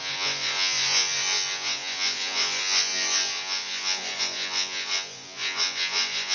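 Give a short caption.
Hand and power tools working wood, with continuous rough rubbing and scraping strokes like sawing or sanding.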